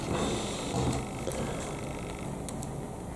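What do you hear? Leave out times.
Small plastic Lego pieces clicking and tapping as they are handled and fitted, a handful of separate clicks.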